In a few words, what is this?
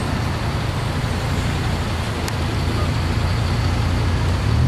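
car engine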